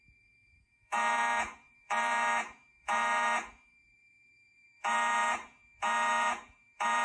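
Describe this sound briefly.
Simplex fire alarm horns sounding the temporal code-3 evacuation pattern.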